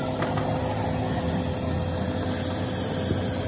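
Gas torch flame hissing steadily as it melts the lead lugs of lead-acid battery plates.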